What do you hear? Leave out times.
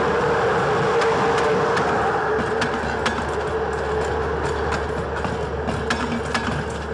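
A train running past with a steady hum, its wheels clicking and clattering over rail joints and points.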